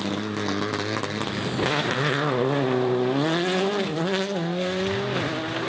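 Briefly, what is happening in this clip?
Rally car engines revving hard through gear changes, the pitch climbing and dropping again and again as the cars pass at speed on a gravel stage.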